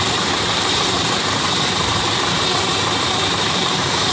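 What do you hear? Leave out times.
Steady running of a tractor driving a round-bale wrapper as it turns and wraps a silage bale in film.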